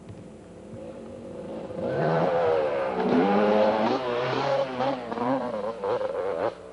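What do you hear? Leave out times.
Yamaha YZ250 two-stroke dirt bike engine revving up and down, its pitch climbing and dropping as the throttle is worked.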